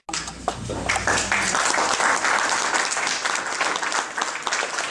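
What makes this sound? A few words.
applause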